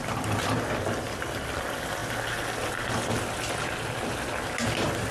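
Chicken, onions and peppers sizzling in a steel pot as a spoon stirs them, with a few clicks of the spoon against the pot, the loudest about four and a half seconds in.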